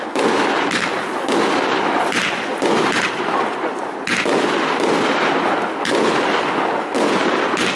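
Super Power 8609 firework cake firing a rapid run of shots, about ten sharp bangs at roughly one or two a second, with a steady hiss between them.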